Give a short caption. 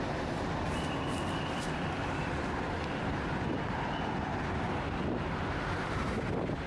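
Road traffic on a busy city street, a steady mix of buses and cars passing, with wind buffeting the microphone.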